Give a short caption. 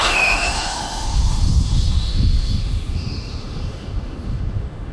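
A 6S electric RC car's motor whining as it passes close by, the pitch falling as it speeds away and fades into the distance, with wind rumbling on the microphone.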